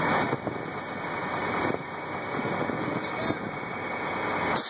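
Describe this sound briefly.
Steady drone of farm machinery: tractors running the unloading augers of two grain carts as they pour harvested wheat into a grain truck.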